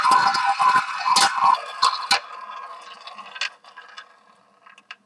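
Ball of a tabletop roulette wheel rolling around the spinning bowl, loud at first and fading, then clattering against the pocket dividers with a few sharp clicks between about one and a half and two and a half seconds in. It dies away to light ticks as the wheel slows.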